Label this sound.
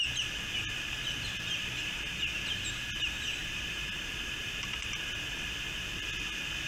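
birds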